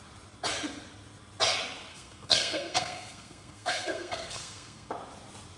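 A person coughing five times, about a second apart, the last cough weaker.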